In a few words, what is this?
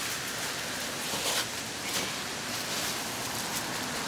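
sandbag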